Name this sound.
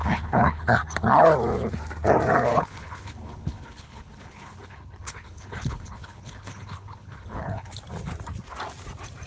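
dog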